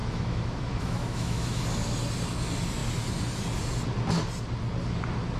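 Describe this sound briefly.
Steady hum of kitchen machinery, with a few sharp knocks and clatters now and then.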